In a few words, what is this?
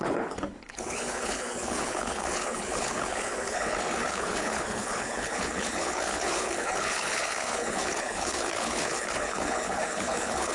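hand mixer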